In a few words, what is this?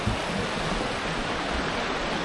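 stream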